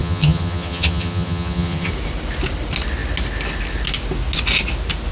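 Light, sharp clicks of small plastic wire plugs and a pick tool as the plugs are worked out of a paintball marker's circuit board. The clicks come irregularly, about eight in all, the loudest about half a second in and a cluster between three and five seconds.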